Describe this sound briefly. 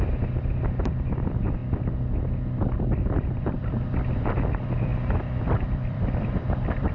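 Yamaha 150 outboard motor running steadily at cruising speed, about 24 mph, under wind buffeting the microphone and the rush of the churning wake.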